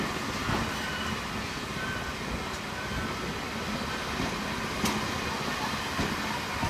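Loaded freight wagons of a pulp train rolling past close by: a steady rumble of wheels on rail, with a few sharp clacks here and there.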